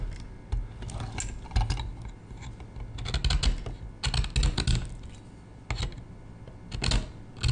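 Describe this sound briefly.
Steel seal-carving knife cutting into a seal stone held in a carving clamp: irregular sharp clicks and short scratchy scrapes as the blade chips the stone.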